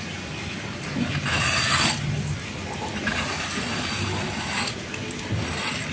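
Several scraping strokes, the strongest about one and a half seconds in, as the ridged skin is scraped off a ridge gourd (turai).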